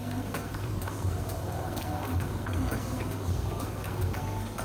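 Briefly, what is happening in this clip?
Baby monkey suckling milk from a baby bottle's teat.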